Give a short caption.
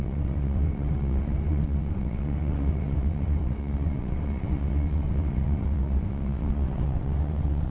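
Cabin running noise inside a JR Kyushu 800 series shinkansen car: a steady low rumble with a faint high whine above it.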